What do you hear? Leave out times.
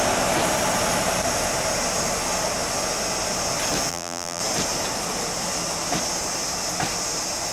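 Indian Railways passenger train hauled by a WAP-4 electric locomotive passing close by at slow speed as it brakes to a halt at a signal.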